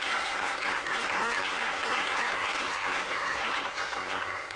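Audience applauding: many hands clapping steadily in a dense patter, easing off near the end.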